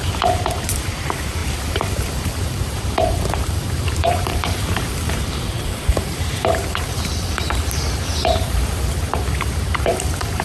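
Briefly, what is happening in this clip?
Popcorn kernels popping in hot oil in a cast-iron kazan.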